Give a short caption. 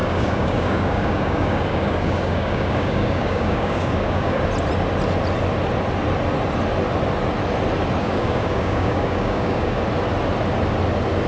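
Steady low rumble of a large container ship's machinery as the Evergreen L-type ship passes close by under way, with a faint steady hum running over it.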